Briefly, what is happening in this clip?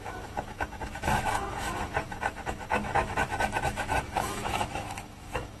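Aluminium tape being rubbed down onto a rusty sheet-metal flashlight casing with a small flat metal tool.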